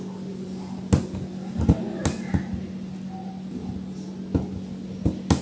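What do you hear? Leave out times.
Light, irregular clicks and taps of beads and needle while sugar beads are stitched onto fabric by hand, about a dozen in all, some in quick pairs. A steady low hum runs underneath.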